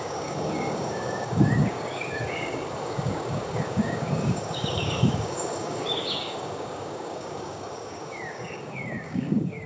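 Birds chirping and calling over a steady outdoor background hiss, with a few soft low thumps. The sound fades out just before the end.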